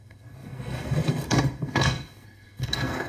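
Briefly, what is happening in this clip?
Handling noise from the hinged lid and body of a portable repeater's case being turned and laid open: rubbing and scraping, with several sharp knocks.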